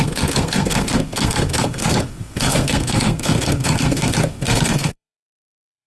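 Typewriter typing: a quick run of sharp key strikes with a brief pause near the middle, stopping abruptly a little after four and a half seconds in.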